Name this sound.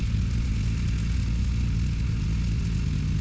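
lawn mower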